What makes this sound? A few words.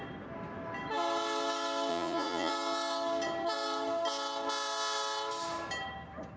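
train horn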